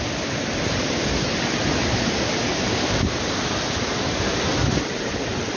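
Steady rushing of a fast, rain-swollen mountain stream tumbling over rocks. There are two brief low thumps, one about midway and one near the end.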